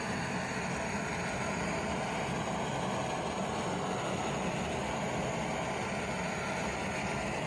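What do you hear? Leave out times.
Handheld gas-cartridge blowtorch burning with a steady rushing hiss as its open flame chars the surface of a wooden board.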